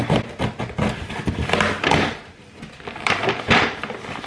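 Cardboard shipping box being opened by hand: scissors slicing the tape, the flaps pulled back, and paper packaging rustling as it is lifted out. Irregular scrapes and rustles, with the loudest bursts about two seconds in and again near the end.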